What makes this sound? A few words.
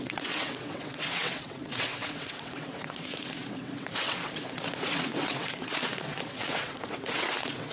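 footsteps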